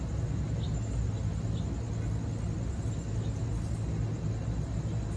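Steady low rumble of distant traffic, with a thin high buzz above it and a few faint short chirps: about a second in, near two seconds and near the end.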